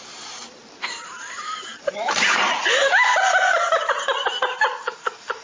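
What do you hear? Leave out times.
A person laughing.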